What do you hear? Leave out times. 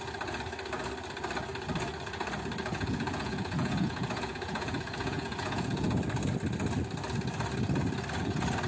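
Sonalika 50-horsepower tractor's diesel engine running steadily under load as it drives a seven-foot double-blade rotavator through the soil.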